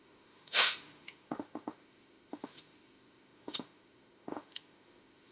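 White athletic tape being pulled off the roll and laid around the foot: a series of short ripping, crackling bursts, the loudest about half a second in.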